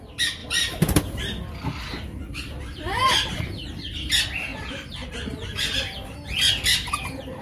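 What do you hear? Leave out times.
Chickens in an aviary clucking and calling, with wing flapping.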